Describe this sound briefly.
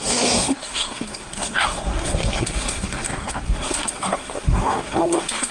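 Chickens clucking.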